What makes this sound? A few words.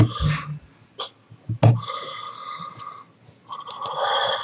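voice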